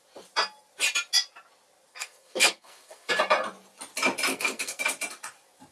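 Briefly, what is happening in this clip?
Bottle hydraulic jack being pumped by hand, its handle strokes giving bursts of rapid clicking and rasping with short pauses between. Its ram is forcing a flat steel bar up between two pipe rollers, bending it.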